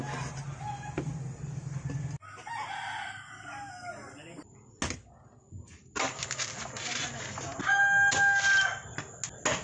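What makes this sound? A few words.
knife chopping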